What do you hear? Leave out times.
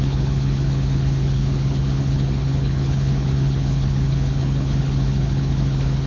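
Robinson R44 helicopter heard from inside the cabin in flight.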